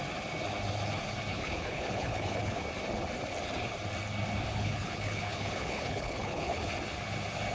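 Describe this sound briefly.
Two RAF Puma helicopters running on the ground with rotors turning: a loud, steady turbine whine with a thin high tone over the churning of the rotor blades.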